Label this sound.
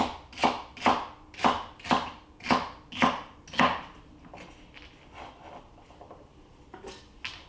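knife chopping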